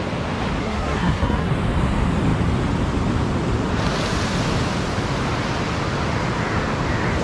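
Steady noise of sea surf with wind buffeting the microphone. The hiss grows brighter about halfway through.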